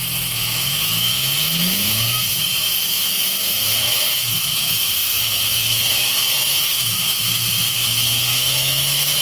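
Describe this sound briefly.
BMW S1000XR's inline-four engine through a MIVV Speed Edge slip-on exhaust, revving up through several gears in quick rises of pitch.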